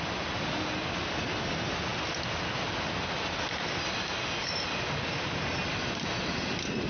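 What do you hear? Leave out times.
Norfolk Southern freight train rolling past, its autorack cars and boxcars making a steady rumble on the rails.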